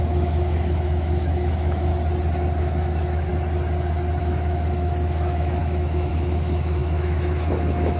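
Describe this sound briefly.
Amtrak diesel train idling at a station platform.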